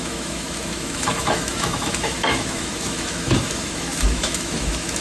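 Shrimp frying in a hot pan: a steady sizzle, with a few short sharp ticks scattered through it.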